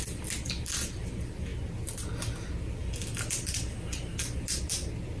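Gloved fingers peeling the shells off boiled shrimp: a faint, irregular scatter of small crisp clicks and crackles, coming in little clusters.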